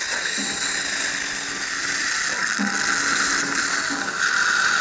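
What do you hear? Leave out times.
Implant surgery motor driving a contra-angle handpiece with an implant drill into the jawbone. Its low whine stops and starts again several times, over a steady hiss.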